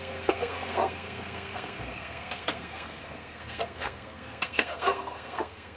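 Metal spoon scraping and clinking against the side of an aluminium pot as cooked rice is stirred, in irregular strokes about once or twice a second, over a low steady hum.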